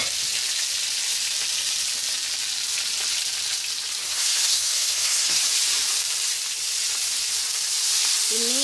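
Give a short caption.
Sliced red and green bell peppers and celery stalks sizzling steadily in hot oil and garlic in a wok, stirred with a spatula.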